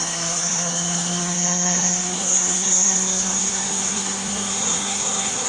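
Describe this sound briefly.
Bush WMNSN612W washing machine on its spin cycle.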